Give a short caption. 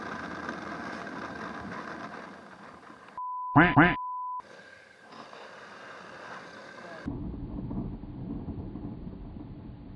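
Cruiser motorcycle engine running steadily at highway speed, loud and deep, with wind noise on the helmet microphone.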